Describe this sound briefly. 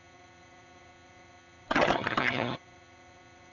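Steady electrical hum with several fixed tones, heard through the light aircraft's intercom audio feed.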